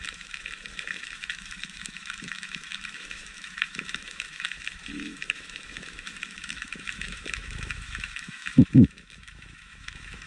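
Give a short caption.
Underwater ambience over a rocky reef: a steady, dense crackle of tiny clicks.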